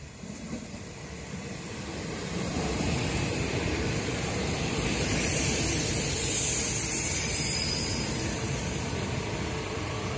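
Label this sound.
train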